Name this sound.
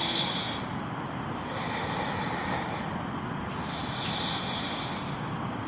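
breathing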